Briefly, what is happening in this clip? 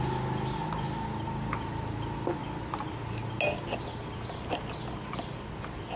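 Light clinks and clicks of small metal parts, a bolt and rubber anti-vibration mount, being handled and fitted to the steel frame of a small water pump.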